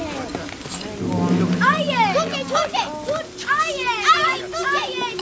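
Several high-pitched voices whooping and calling over one another, their pitch swooping quickly up and down, from about one and a half seconds in until just before the end, over a low steady drone.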